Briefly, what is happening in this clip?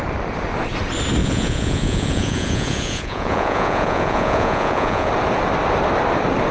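Airflow rushing over the microphone of a model plane's onboard camera in flight, a dense hiss that swells and eases.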